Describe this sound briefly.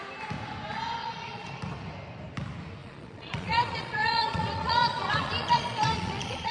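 A basketball dribbled on a hardwood gym court during play, echoing in a large hall, with voices calling out all through.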